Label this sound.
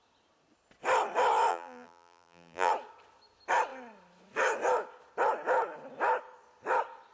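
dog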